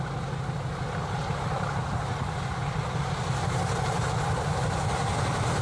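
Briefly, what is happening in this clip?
Diesel locomotive under power hauling a freight train.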